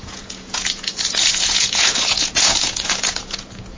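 Wrapper of a Bowman's Best baseball card pack torn open and crinkled by hand: a run of crackling that starts about a second in and is loudest near the end.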